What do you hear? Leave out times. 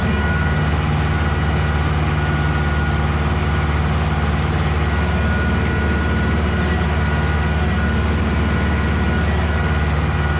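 Ursus tractor's diesel engine running steadily while pulling tillage gear across a field.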